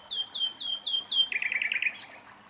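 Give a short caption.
Common nightingale singing.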